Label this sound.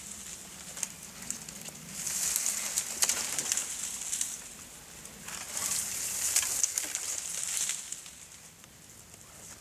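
rustling brush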